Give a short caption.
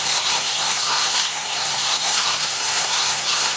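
A Briggs & Stratton 4.5 hp vertical-shaft engine on a converted lawn edger runs steadily under load, driving a 10-inch carbide-tipped saw blade that grinds continuously into a mulberry stump.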